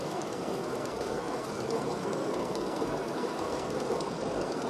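Miniature ride-on train running along its small-gauge track: steady running noise of the wheels on the rails, with light clicks, a few more of them near the end.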